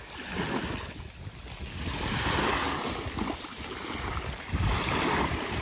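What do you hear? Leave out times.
Sea surf washing onto the beach, with gusts of wind rumbling on the microphone.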